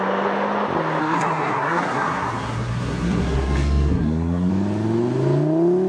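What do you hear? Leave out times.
Audi RS3 Sportbacks' turbocharged five-cylinder engines accelerating hard through the gears, several times over: each run climbs in pitch and drops back at the upshift.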